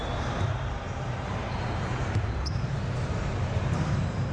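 Steady din of a large indoor volleyball tournament hall: a low rumble of many voices mixed with scattered thumps of balls from the courts, and a few sharp clicks about halfway through.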